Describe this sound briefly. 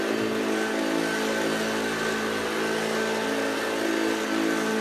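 Hoover Junior U1104 upright vacuum cleaner running steadily with an even motor hum as it is pushed over carpet.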